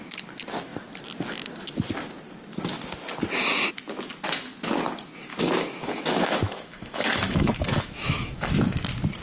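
Footsteps crunching and scraping over scattered ceiling tiles and rubble, with small clicks and knocks of loose debris. A loud breathy rush of noise comes a little under three and a half seconds in.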